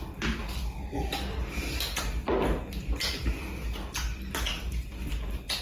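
Close-up eating by hand: chewing and mouth clicks, fingers tearing paratha and picking at food on steel plates, heard as scattered small clicks and smacks, with one louder sharp sound nearly two and a half seconds in.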